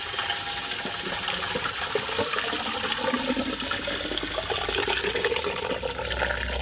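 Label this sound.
concrete pour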